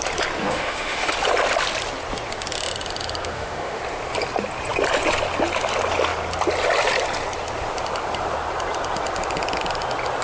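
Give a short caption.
Shallow river water splashing and gurgling at the bank's edge as a hooked smallmouth bass is brought in to be landed by hand, with a few irregular louder splashes.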